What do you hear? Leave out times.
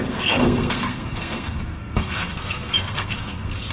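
Plastic bags, cardboard and packaging rustling and scraping as a grabber pole digs through trash in a metal dumpster, with a couple of sharp knocks.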